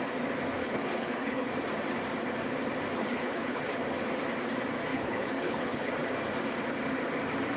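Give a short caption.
Clausing metal lathe running under power feed while a single-point tool cuts a left-hand thread in Delrin plastic. It makes a steady mechanical drone with a light rhythmic clatter.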